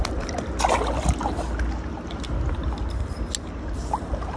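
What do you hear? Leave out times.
Shallow river water rippling and trickling steadily under a low rumble, with a few sharp clicks from the fishing tackle being handled.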